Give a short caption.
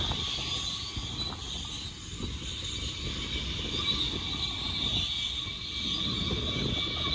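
Freight train cars rolling past: a steady low rumble with irregular clanking from the cars, over a constant high squeal from the wheels.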